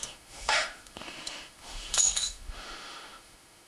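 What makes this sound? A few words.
ratchet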